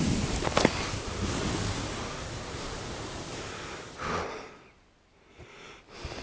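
Wide hunting skis hissing as they slide over snow on a downhill run, with a few sharp clicks near the start and a louder swish about four seconds in. The sliding then stops and only faint scrapes and crunches are left.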